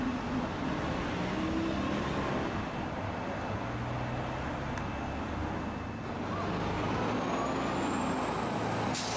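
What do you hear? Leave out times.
City bus running in street traffic.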